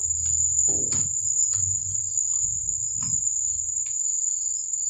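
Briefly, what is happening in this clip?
Marker pen writing on a whiteboard.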